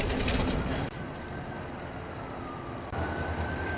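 Television drama soundtrack: a loud rush of noise for about the first second, then an emergency vehicle siren, one tone sliding slowly down in pitch, with a low rumble coming in about three seconds in.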